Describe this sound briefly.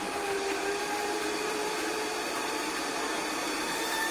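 High-powered countertop blender motor running steadily at speed, with a loud whine, as it purées frozen banana chunks and peanut butter into banana 'nice cream'.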